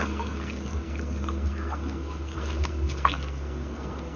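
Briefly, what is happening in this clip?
Shallow water splashing and trickling in irregular bouts as a mesh net bag and hands are worked about in it and lifted out, over a steady low hum.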